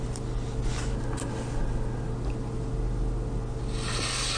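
Steady low hum with a few sharp clicks, then FM radio static hiss swelling in through a speaker about four seconds in: the home-built Hex3653 FM receiver module powered on but not yet tuned to a station.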